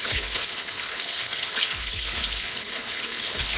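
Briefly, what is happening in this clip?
Salmon fillet sizzling steadily in oil in a nonstick frying pan over a low gas flame, with fine crackling pops.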